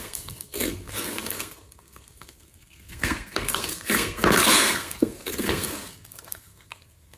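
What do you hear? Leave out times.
Thick orange slime mixed with clay, kneaded, stretched and pressed by hand, giving sticky crackling and clicking in irregular bursts, with short pauses between handlings.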